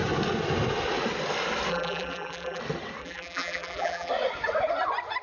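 Children jumping into a swimming pool: a continuous splashing and churning of water that fades out near the end.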